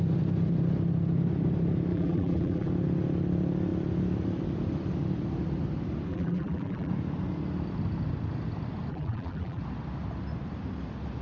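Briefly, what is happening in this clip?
Boeing 737-800 flying over, its twin CFM56-7B turbofan engines heard as a low jet rumble.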